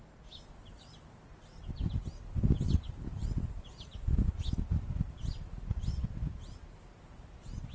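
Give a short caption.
Small birds, sparrows and a large fledgling, chirping.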